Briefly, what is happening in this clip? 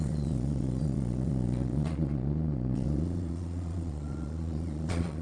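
City bus running, heard from inside the cabin.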